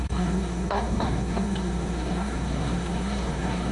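A mixing utensil knocking against a stainless steel mixing bowl as gingerbread batter is beaten by hand: two sharp clicks about a second in, then light, irregular ticks.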